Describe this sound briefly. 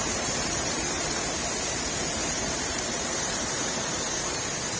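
Heavy rain pouring down in a steady downpour.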